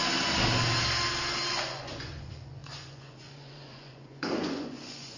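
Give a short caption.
Cordless drill spinning up and boring into the metal window frame.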